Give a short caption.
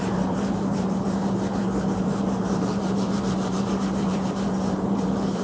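A cotton pad rubbing over eel skin leather in faint repeated strokes, wiping off excess leather conditioning cream. A steady low hum runs underneath.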